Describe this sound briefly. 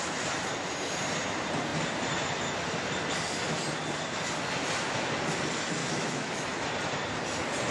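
Double-stack intermodal container cars of a freight train rolling past: a steady rumble and rush of steel wheels on rail, with scattered clicks and clatter from the wheels and cars.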